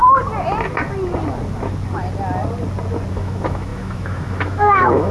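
A young child's voice in a few short, high vocal sounds right at the start and again about four and a half seconds in, with a quiet stretch between holding only faint taps and a low steady hum.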